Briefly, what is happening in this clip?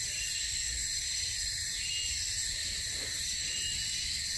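Steady, high-pitched chorus of insects droning without a break.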